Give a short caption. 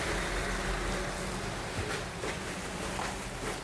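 A motor vehicle's engine running.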